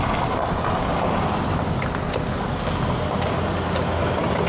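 Pickup truck engine running, heard from inside the cab as a steady low rumble, with a few sharp clicks scattered through it.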